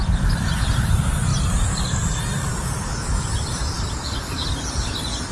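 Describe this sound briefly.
Aerosol spray-paint can hissing in long bursts that cut off and start again, over a steady low rumble.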